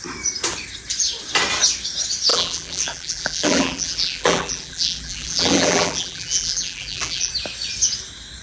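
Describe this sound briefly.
A table knife scraping over toast in repeated short strokes as marmalade is spread, with birds chirping in the background.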